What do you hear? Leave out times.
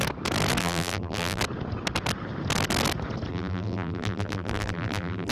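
Wind buffeting the microphone on a moving motorcycle.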